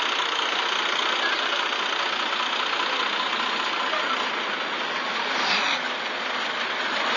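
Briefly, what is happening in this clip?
Fire truck engine running steadily.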